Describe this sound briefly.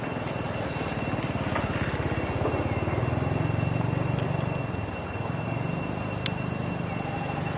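Outdoor ambience.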